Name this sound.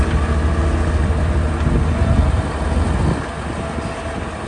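bulldozer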